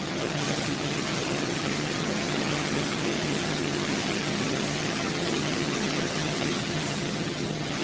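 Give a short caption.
Rushing water running with a steady, unbroken roar.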